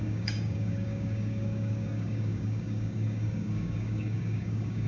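Steady low hum of room noise, with a single sharp click about half a second in, as a metal spoon taps a small glass bowl of ice cream.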